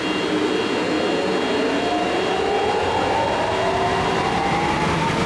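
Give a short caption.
EF64 electric locomotive standing at the platform with its electrical equipment running.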